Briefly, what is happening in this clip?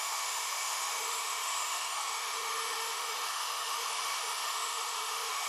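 Router spindle on an old Sidewinder CNC machine running steadily while an engraving bit cuts lettering into a board, giving a constant whine over cutting hiss.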